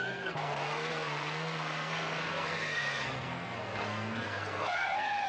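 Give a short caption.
A VAZ-2101 militia car in a chase.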